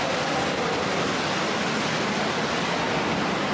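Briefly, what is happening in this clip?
Steady wind and running noise on the open deck of a steamship.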